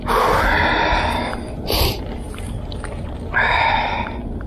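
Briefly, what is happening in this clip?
A person breathing close to the microphone.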